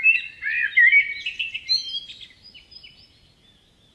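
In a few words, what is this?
songbird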